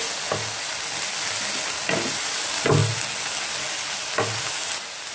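Soya chunks sizzling in a frying pan as a spatula stirs them, knocking and scraping against the pan several times.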